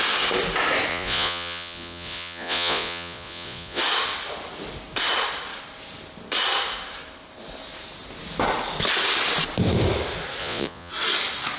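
A lifter breathing out hard with each rep of a heavy incline dumbbell press, short forceful breaths about one every second or so. A heavier thud comes about nine and a half seconds in.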